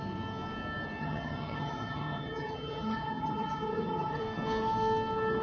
Ein studentisches Orchesters stimmt seine Instrumente. Es klingt.
Berlin, Deutschland, European Union